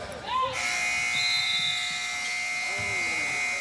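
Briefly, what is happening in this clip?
Gym basketball play: a basketball bouncing on the hardwood and people calling out, with a hall echo.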